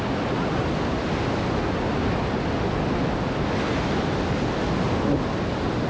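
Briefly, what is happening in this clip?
Whitewater rapids heard up close from inside a raft: a loud, steady rush of churning, foaming river water.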